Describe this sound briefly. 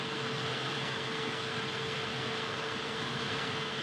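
Steady hiss with a constant mid-pitched hum, unchanging throughout, with no ball bounces, shoe squeaks or voices standing out.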